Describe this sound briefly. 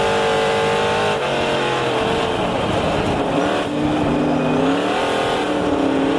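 358 dirt modified's V8 engine at racing speed, heard from inside the cockpit.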